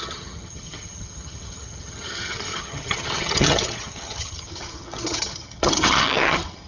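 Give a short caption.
Mountain bike riding past close on a dirt trail: tyres rushing and crunching over the dirt in surges.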